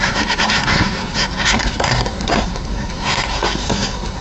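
Paper banknotes and cash envelopes rustling and rubbing as bills are counted and slid into the envelopes by hand, with scattered faint ticks and two sharper ones about two and two and a half seconds in.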